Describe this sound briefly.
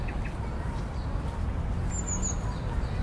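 Outdoor ambience: small birds chirping.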